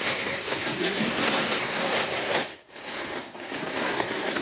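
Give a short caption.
White packaging wrap rustling and crinkling as it is pulled from a box and handled.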